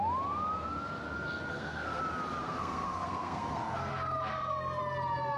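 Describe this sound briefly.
Fire engine sirens wailing.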